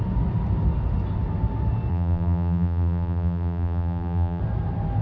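JR West 223 series 2000-subseries electric train running, heard from inside a motor car fitted with a Hitachi IGBT inverter: a steady low wheel-and-rail rumble with faint motor whine tones above it. The tones drift slightly lower, and a new pair comes in about three and a half seconds in.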